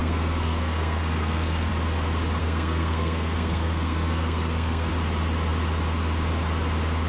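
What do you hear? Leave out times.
Cessna 152's four-cylinder Lycoming engine and propeller running at a steady, unchanging drone.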